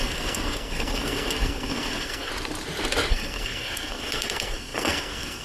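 Niner EMD 9 hardtail mountain bike rolling fast over a dirt and sand trail: a steady tyre and trail noise with a low rumble from the bumps. A quick run of four sharp, high clicks comes about four and a half seconds in.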